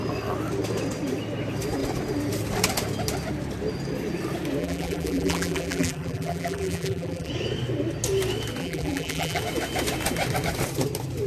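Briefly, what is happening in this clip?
Domestic pigeons cooing continuously in a wire-mesh loft, several birds overlapping in a low, steady murmur.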